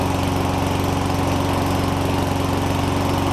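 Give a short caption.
Walk-behind lawn mower's small Tecumseh engine pull-started.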